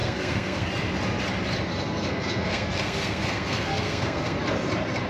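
Freight train of loaded flat wagons rolling slowly along the rails: a steady rumble of wheels with light, evenly repeated clicking.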